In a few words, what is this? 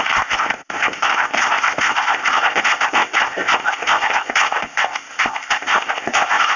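camera cable reel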